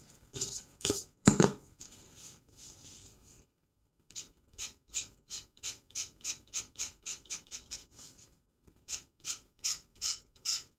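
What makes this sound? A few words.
scratchboard tool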